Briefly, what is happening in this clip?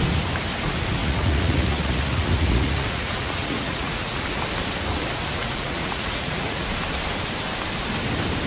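Steady heavy rain with thunder rumbling again and again.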